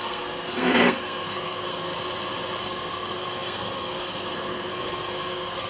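Hot air rework station running at minimum airflow, a steady hum, with one short louder sound about half a second in.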